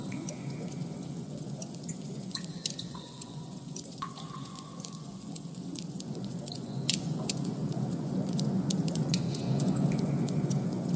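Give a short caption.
Designed ambient soundscape: a low hum that swells and fades in slow waves, under scattered drip-like clicks and short, soft high tones.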